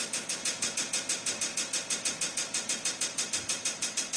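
Pressure supply unit of a hydrostatic pipe pressure tester running, a rapid, even pulsing of about six strokes a second as it builds water pressure in the pipe under test.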